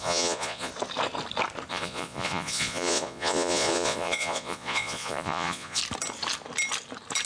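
Close-miked eating of Nanchang mixed rice noodles: slurping about half a second in and again around three to four seconds in, with many wet mouth clicks and chewing throughout. Two short clinks, chopsticks against the bowl, come in the middle.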